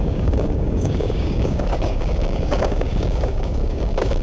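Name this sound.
wind noise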